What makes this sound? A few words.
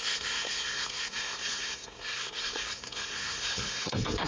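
fishing reel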